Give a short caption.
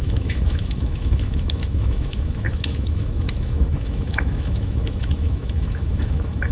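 Wood fire burning in a fireplace: a steady low rumble of flames with frequent small crackles and pops from the burning split logs.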